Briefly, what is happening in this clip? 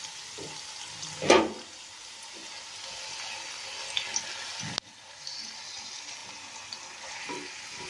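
Sliced onions sizzling as they fry in hot oil in a karahi, a steady hiss with a few knocks in between.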